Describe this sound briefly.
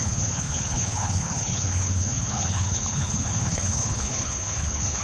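Steady high-pitched insect drone, unbroken throughout, over a low rumble, with a few faint short chirps.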